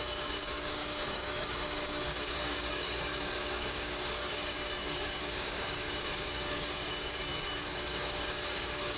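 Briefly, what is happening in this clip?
CNC router spindle running steadily as a 1/16-inch end mill carves shallow passes into a wooden sign: a steady high-pitched whine over a low hum.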